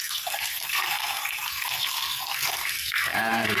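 Running water splashing steadily in a shallow concrete fish pond.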